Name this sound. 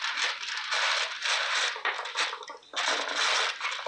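plastic bag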